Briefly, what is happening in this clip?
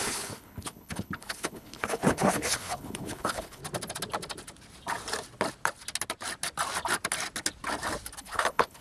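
Electric drill with a paddle mixer churning concrete screed in a plastic tub.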